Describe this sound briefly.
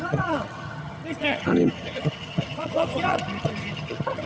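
Footballers' shouts and calls across an outdoor pitch during play, several voices overlapping.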